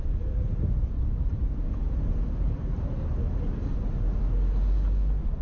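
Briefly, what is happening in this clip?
Wind buffeting the microphone, a loud, unsteady low rumble throughout.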